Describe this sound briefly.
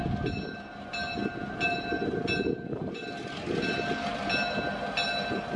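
Southern Pacific 5623 diesel locomotive rumbling as it rolls slowly in.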